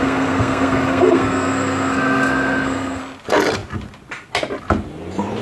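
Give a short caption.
Steady hum of the Creality CR-10S 3D printer's cooling fans.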